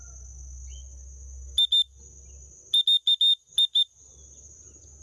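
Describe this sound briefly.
Insects shrilling in one steady high drone across a rice field. It is cut by piercing short high whistled notes, some single and some in quick runs of three or four, which are much the loudest sounds.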